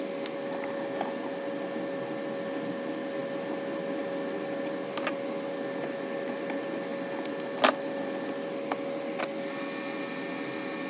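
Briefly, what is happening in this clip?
3D printer humming steadily.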